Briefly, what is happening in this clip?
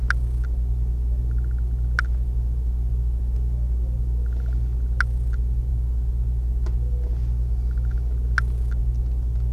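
Small precision screwdriver driving a tiny screw into a laptop screen's mounting bracket: scattered light clicks and short runs of fine rapid ticking as the screw turns.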